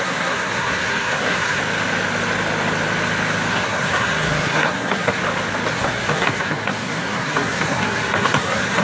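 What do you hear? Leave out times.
Diesel excavator engines running under work, a steady hum in the first part.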